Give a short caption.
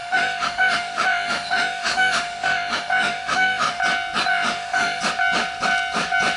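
A level-crossing warning bell ringing in a steady, rapid ding.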